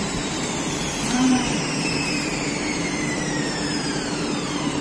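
Steady rushing machine noise with a constant low hum and whines that fall slowly in pitch.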